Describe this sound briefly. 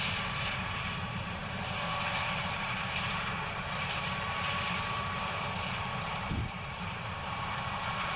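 John Deere S670 combine harvester running steadily under load while harvesting corn: a continuous engine and machinery drone with a thin steady whine and a surging hiss, broken by a few brief thumps.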